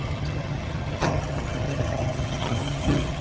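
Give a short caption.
SUV engine running steadily at a low idle among parked vehicles.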